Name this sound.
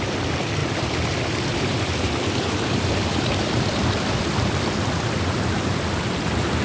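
waterfall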